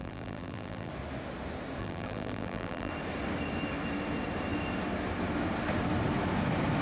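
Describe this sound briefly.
Rhaetian Railway Glacier Express train pulling out behind a Ge 4/4 I electric locomotive.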